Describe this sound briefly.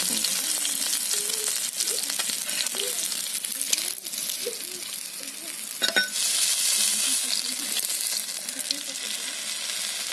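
Katla fish steaks sizzling in hot oil in a blackened pan.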